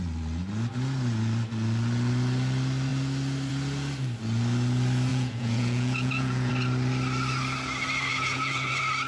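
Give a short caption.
Holden Rodeo ute doing a burnout: engine held at high revs with the rear tyres spinning and squealing on the pad.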